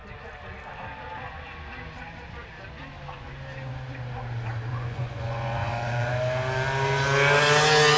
moto grand prix free practice three ... copse corner ... dpa 4060s to Zoom H5 ...